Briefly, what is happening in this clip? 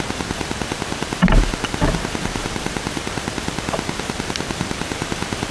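A sharp knock.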